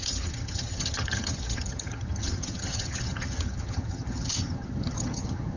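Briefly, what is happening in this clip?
Tangled costume-jewelry chains, pendants and beads clinking and jingling faintly as they are handled and picked apart, with scattered sharper clicks.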